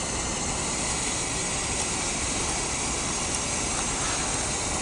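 Steady outdoor background noise: a low, fluctuating rumble with a hiss over it, even throughout.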